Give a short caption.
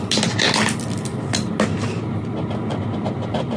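Sharpie marker and pens on paper and a tabletop.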